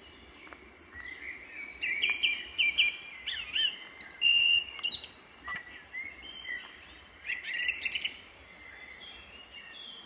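Several songbirds singing at once, with quick chirps and short whistled trills overlapping one another.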